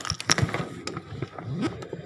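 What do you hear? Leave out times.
Handling noise from a phone being carried and moved about: scraping, rustling and sharp clicks and knocks, with a few louder knocks.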